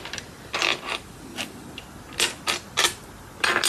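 Small plastic Lego pieces clicking and rattling as they are handled, in a string of short, sharp clicks with a louder cluster near the end.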